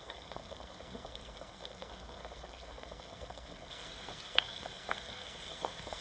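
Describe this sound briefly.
Breaded chicken nuggets deep-frying in hot oil.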